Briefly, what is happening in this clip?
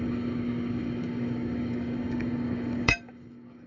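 Metal fork clinking and scraping lightly on a ceramic plate of spaghetti, over a steady low hum.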